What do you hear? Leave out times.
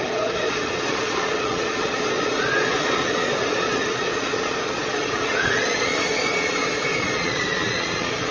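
Handheld hair dryer blowing steadily.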